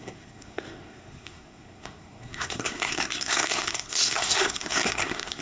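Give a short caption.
A foil trading-card sachet crinkling and tearing as it is ripped open by hand.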